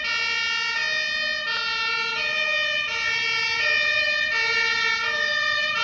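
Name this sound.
fire engine siren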